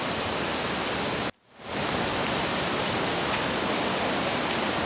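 Steady rush of running water, an even hiss with no pitch to it; it cuts out abruptly about one and a half seconds in and fades back up, with a few faint ticks later on.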